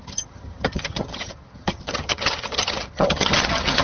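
Clicks, knocks and rustling as things are handled in a car's front seat, with a heavy thump about three seconds in.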